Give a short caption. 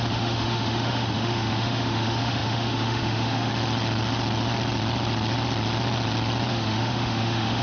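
Nitro-burning V8 dragster engine idling loud and steady through open zoomie headers, heard from the cockpit.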